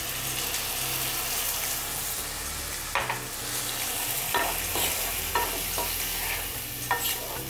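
A wooden spatula stirs okra and chhena in a non-stick kadhai, with a steady sizzle from the sabzi, which has about a cup of water just added. The spatula knocks against the pan about six times in the second half.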